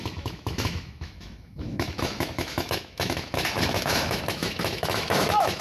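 Paintball markers firing rapid strings of shots, a few pops at first and then a dense, louder volley from about one and a half seconds in.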